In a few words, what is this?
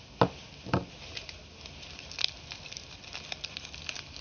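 soap wrapper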